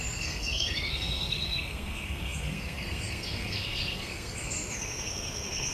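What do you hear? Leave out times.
Several wild birds singing and calling over one another, with many short rapid trills at different pitches, over a steady low rumble.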